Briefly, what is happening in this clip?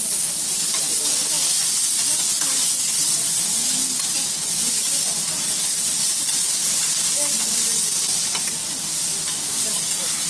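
Wagyu steaks and vegetables sizzling on a hot teppanyaki griddle, a steady frying hiss.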